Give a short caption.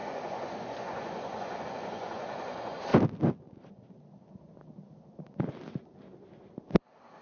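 GO Transit commuter train running along the track, heard from inside the passenger coach as a steady rumbling noise of wheels on rail.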